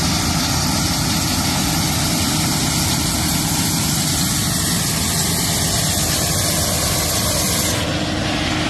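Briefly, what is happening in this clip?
Massey Ferguson combine running as it harvests.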